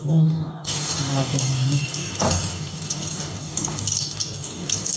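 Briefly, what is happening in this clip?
Raw banana kofta batter sizzling and crackling as it fries in hot oil in a kadhai.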